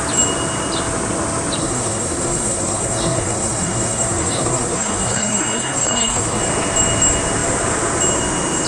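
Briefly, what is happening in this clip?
Insects buzzing steadily in a high-pitched drone, with short high chirps scattered through and a faint low steady hum underneath.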